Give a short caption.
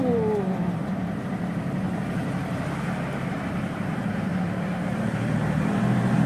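Car engine and road noise heard from inside the cabin while driving, a steady low hum.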